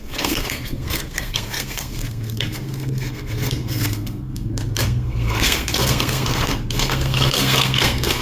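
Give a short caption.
Paper shipping envelope crinkling and rustling as it is handled, with scissors snipping through the paper.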